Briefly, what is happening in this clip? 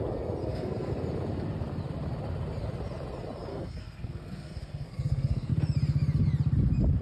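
Motorcycle engine running while riding along at low speed. Its low hum drops away several times and picks up again as the throttle is eased and reopened.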